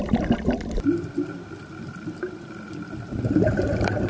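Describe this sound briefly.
Underwater breathing through a scuba regulator.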